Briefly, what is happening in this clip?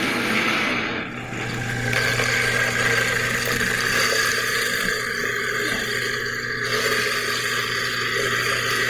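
High-speed blender running steadily, churning soaked macadamia nuts and water into a thick paste that keeps clinging to the jar walls.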